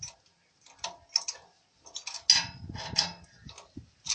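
Metal spark plug box spanner clicking and clinking against the generator engine as it is fitted over the new spark plug and turned clockwise to tighten it. Scattered light ticks, with a louder cluster of metallic clatter about two and a half to three and a half seconds in.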